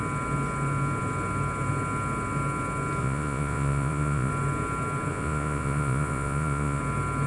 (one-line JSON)
{"title": "Van Buren State Park, South Haven, Michigan, USA - Van Buren State Park", "date": "2021-07-23 14:40:00", "description": "Recording outside a building in Van Buren State Park.", "latitude": "42.33", "longitude": "-86.31", "altitude": "197", "timezone": "America/Detroit"}